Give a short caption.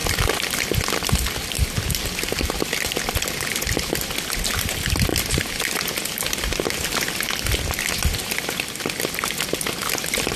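Steady rain, a hiss of rainfall with many separate drops striking close by as irregular sharp clicks throughout.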